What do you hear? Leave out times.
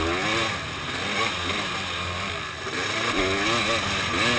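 Dirt bike engine revving up and down as it is ridden around a motocross track, heard from an onboard camera.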